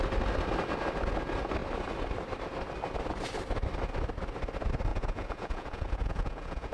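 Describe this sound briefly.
Heavy diesel earthmoving machinery running: excavator and dump truck engines working.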